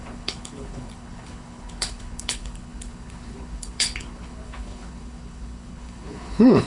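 A few sharp clicks and taps from handling a small fragrance sample bottle, one with a brief hiss about three and a half seconds in, over a faint steady hum. Near the end, a short hummed "mm" from a man.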